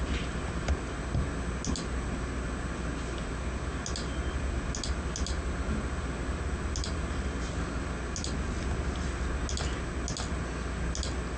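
Computer mouse clicking about ten times at an uneven pace, single sharp clicks a second or so apart, over a low steady room hum.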